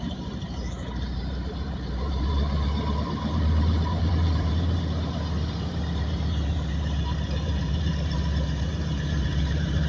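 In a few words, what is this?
airplane engine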